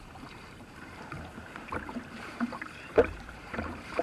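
Pool water lapping and gurgling against a waterproof-cased action camera sitting at the water line, heard muffled through the housing. About three seconds in comes one sharp, loud splash as a man jumps into the pool.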